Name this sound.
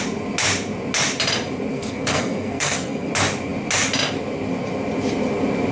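hammer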